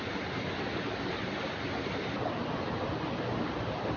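Shallow stream water rushing steadily over a low concrete step in a concrete-lined channel.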